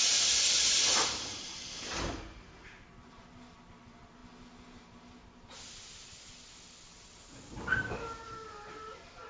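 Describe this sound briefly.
Tobu 800-series electric train standing at a station.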